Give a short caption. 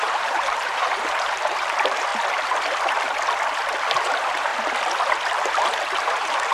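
Running water: a steady, even rush speckled with fine trickling ticks.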